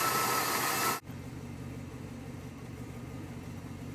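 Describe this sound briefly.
Cadillac Northstar V8 idling, heard in several takes that cut abruptly one to the next.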